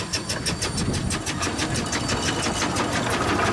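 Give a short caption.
W. G. Bagnell 0-4-0 saddle-tank narrow-gauge steam locomotive passing close at speed.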